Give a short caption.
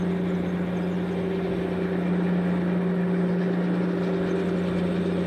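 Diesel locomotive's engine running with a steady low drone as it hauls a loaded freight train toward the camera.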